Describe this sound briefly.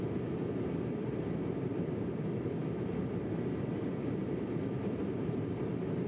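Steady in-flight cabin noise of a Bombardier CRJ700NG airliner in descent: a loud, even rush of airflow and turbofan engine noise. Faint steady high tones run through it.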